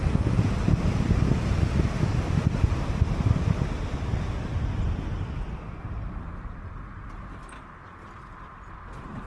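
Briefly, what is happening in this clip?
A car on the road.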